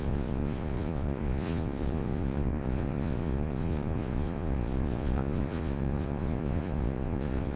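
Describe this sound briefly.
Gloved fingers rubbing and pressing a fried doughnut into a plate of granulated sugar: a steady, gritty scratching of sugar crystals, over a constant low hum.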